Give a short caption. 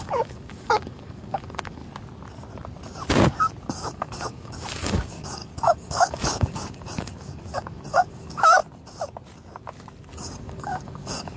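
Rabbit squeaking.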